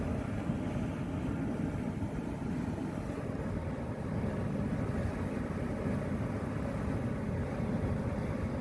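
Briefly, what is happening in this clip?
Whitewater rushing steadily down a narrow concrete channel.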